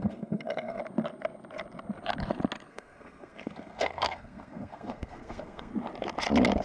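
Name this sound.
stream water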